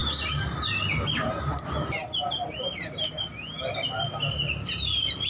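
Many caged songbirds chirping and whistling together, their short, quick calls overlapping in a busy chorus, which drops off abruptly for a moment about two seconds in.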